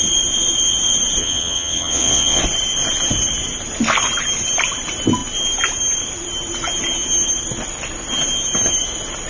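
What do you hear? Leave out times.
Steady high-pitched drone of forest insects, unbroken and even, with scattered faint knocks and clicks.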